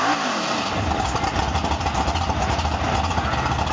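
1993 Chevy pickup's engine running steadily while the truck sits at the line, with a deep low rumble that sets in about a second in.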